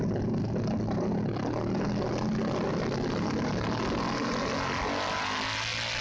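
Motorcycle engine running under way with heavy wind rush on a helmet-mounted camera; the wind noise grows stronger in the second half and the engine note rises near the end as the bike picks up speed on open road.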